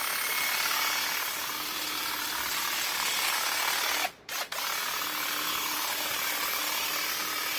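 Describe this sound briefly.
Einhell GE-CH 1846 Li 18-volt cordless hedge trimmer running with a steady buzz, its reciprocating blades cutting through conifer hedge branches.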